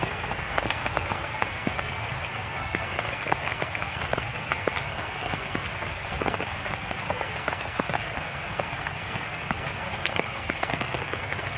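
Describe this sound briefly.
Steady rain falling on broad tree leaves: an even hiss dotted with many separate drop hits.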